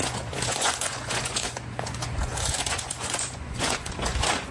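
Crinkling and rustling of a parcel's packaging being torn open and crumpled by hand, in short irregular crackles.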